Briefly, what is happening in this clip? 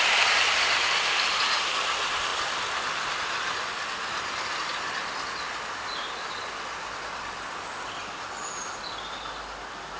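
A 00-scale model train running over the garden layout's track.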